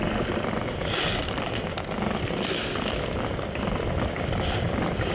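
Footsteps crunching and rustling through dry fallen leaves, with two sharp clicks close together just after the start.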